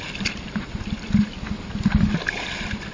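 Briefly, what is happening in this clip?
A plastic kayak being paddled: paddle strokes splashing in the water, with irregular knocks and thumps carried through the hull, and a couple of short spells of splashing hiss.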